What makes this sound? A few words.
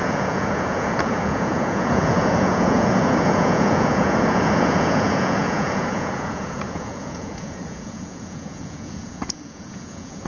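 ocean surf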